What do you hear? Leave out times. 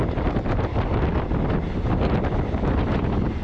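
Steady wind buffeting the microphone over the low rumble of a moving vehicle.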